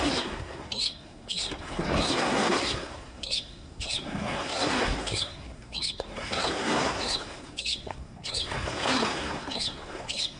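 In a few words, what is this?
paddle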